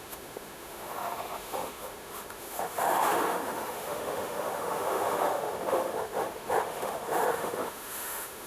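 Long fingernails scratching and rubbing the inside of a cardboard box, in uneven dry strokes. It starts faintly about half a second in, is loudest in the middle and tails off near the end.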